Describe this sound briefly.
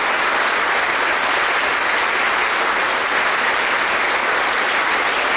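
A large audience applauding: dense, steady clapping from a full auditorium.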